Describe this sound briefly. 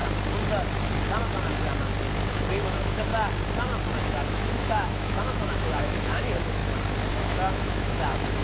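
A man talking steadily over a loud, constant low hum, with a thin high-pitched whine.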